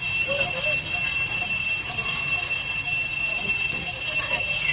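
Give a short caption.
A steady high-pitched whine with fainter overtones above it, over a low background hum.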